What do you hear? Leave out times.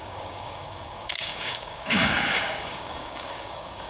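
A turn-of-the-century Colt Single Action Army revolver being loaded: many sharp metallic clicks as the cylinder is turned chamber by chamber and .45 Colt cartridges are pushed in through the loading gate, with a couple of duller knocks. A steady high insect drone sounds throughout.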